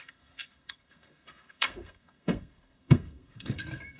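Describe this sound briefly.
Irregular metallic clanks and clinks of steel parts as the handlebar is taken off a 1953 Gravely Model L walk-behind tractor.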